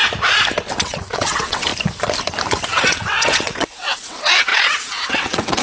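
Blue-and-yellow macaw giving a run of harsh, raspy squawks in irregular bursts.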